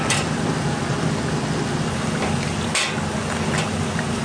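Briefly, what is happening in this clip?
Steady low machine hum of a commercial kitchen over the sizzle of youtiao deep-frying in oil, with a few sharp clicks of stainless-steel tongs against the fryer and rack.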